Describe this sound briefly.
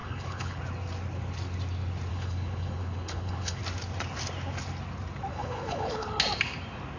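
Domestic chickens clucking at intervals.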